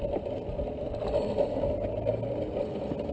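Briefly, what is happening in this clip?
Mini bikes with their engines off being grabbed and pushed along on foot.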